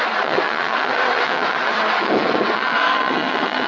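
Ford Escort Mk2 rally car driven flat out, its engine running hard under a steady, loud rush of road and wind noise, heard from inside the cabin.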